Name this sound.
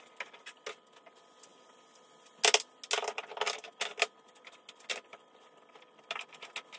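wiping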